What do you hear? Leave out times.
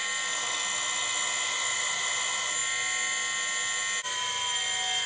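A metalworking power tool running with a steady high whine made of several pitched tones.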